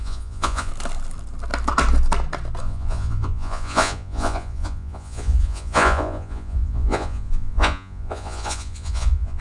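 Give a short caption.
Plastic shrink-wrap crinkling and tearing as a sealed trading-card box is unwrapped and opened, in irregular crackles with a few sharper rips.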